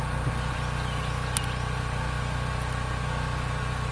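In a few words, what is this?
machine hum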